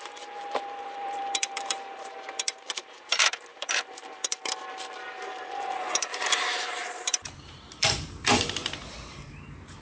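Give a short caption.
Ratchet head of a long torque wrench clicking in short runs, with a few sharp louder clicks, as the cylinder head bolts of a Cat 3126B/C7 diesel are tightened in sequence to 211 foot-pounds.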